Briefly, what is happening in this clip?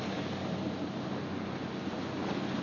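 Powerboat engines running through the inlet over the rush of waves, with wind buffeting the microphone.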